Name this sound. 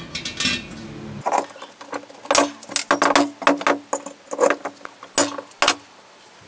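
drill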